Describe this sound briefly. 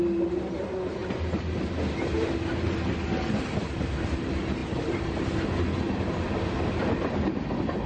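Freight train rolling past, tank cars and covered hoppers with steel wheels clicking over the rail joints under a steady rumble.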